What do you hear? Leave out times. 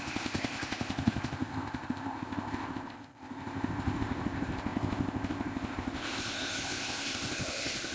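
Homemade engine-driven circular saw running steadily while its blade rips a trembesi (rain tree) log lengthwise into boards.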